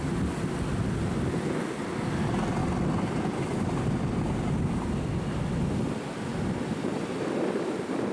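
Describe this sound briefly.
Superdong II high-speed passenger ferry's engines running as it moves through the water, with water churning and wind buffeting the microphone.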